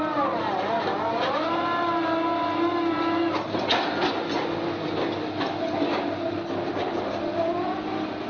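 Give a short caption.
Soilmec rotary drilling rig running while it drills: diesel engine and hydraulics working under load.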